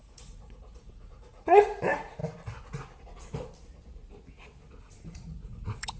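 Yellow Labrador retriever playing with a stuffed toy: one loud, short bark-like yip about two seconds in, followed by huffing, panting breaths. A sharp click comes near the end.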